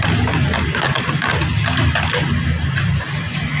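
A spoon stirring sawdust into water in a plastic cup, knocking against the cup in a run of faint light taps that stop about two and a half seconds in.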